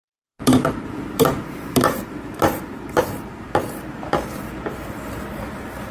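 A metal spoon knocking against the side of a stainless steel pot while stirring batter, a sharp clink about every half second that grows fainter over about four seconds. The sound starts about half a second in.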